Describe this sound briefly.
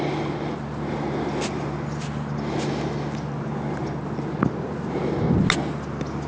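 An iron clubface striking a golf ball on a short chip shot: a sharp click.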